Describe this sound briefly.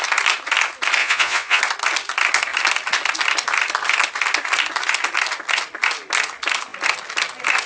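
A theatre audience applauding, many hands clapping steadily, after the performance ends.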